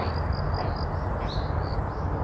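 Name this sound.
insect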